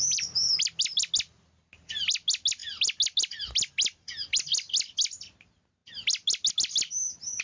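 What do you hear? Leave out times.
Bar-winged prinia (ciblek) singing.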